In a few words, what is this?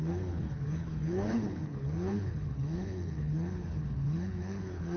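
snowmobile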